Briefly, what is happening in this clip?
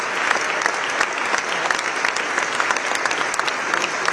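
A large crowd applauding continuously, many hands clapping at once.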